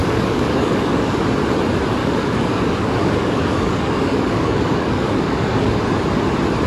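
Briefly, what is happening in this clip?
Steady rushing of a fast-flowing river, a constant deep wash of water.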